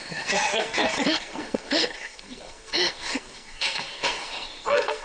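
A person's faint wordless voice sounds, short murmurs and breaths, a few times, with quiet outdoor background in between.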